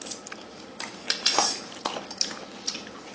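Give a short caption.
A metal spoon clinking and scraping against a stainless steel bowl of rice while food is scooped up, in short irregular knocks.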